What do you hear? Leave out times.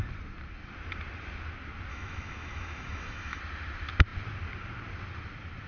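Airflow rushing over a paraglider pilot's camera microphone in flight, a steady rumble with hiss. Sharp knocks stand out over it.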